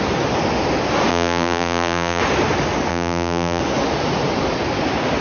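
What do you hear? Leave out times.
Sea surf breaking and washing into the shallows.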